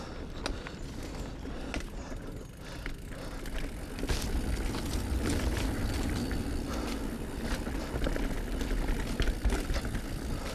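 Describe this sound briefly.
Diamondback Release 3 full-suspension mountain bike ridden over rough trail: tyre noise and wind rumble on the microphone.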